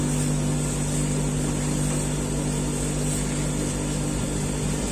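Steady low machine hum with a faint high hiss.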